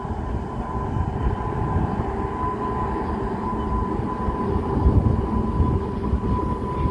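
Freight train of open wagons rolling past, a steady low rumble of wheels on rail with a thin steady whine over it.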